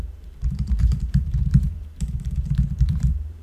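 Typing on a computer keyboard: quick keystrokes in three short runs with brief pauses between them.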